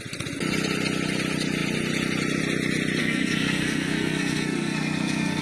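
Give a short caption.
Small engine of a rice reaper running steadily.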